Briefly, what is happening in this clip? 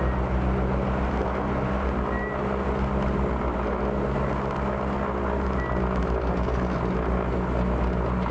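Diamond DA42 Twin Star's twin propeller engines running at low power, heard from inside the cabin as the aircraft rolls and taxis.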